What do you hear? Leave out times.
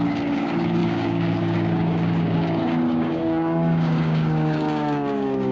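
Propeller aerobatic planes' piston engines droning overhead in a formation display. Several engine notes rise and fall in pitch as the planes climb, dive and pass.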